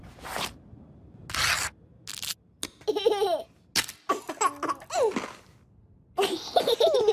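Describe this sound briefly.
Laughter in several separate bursts.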